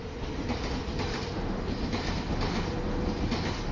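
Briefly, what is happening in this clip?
Nankai Koya Line stainless-steel commuter train pulling into the platform and slowing, with a steady humming tone and rumble.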